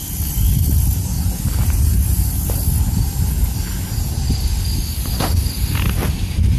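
Outdoor ambience on a walk: a low, uneven rumble under a steady high hiss, with a few sharp clicks a little over four and a half and five and a half seconds in.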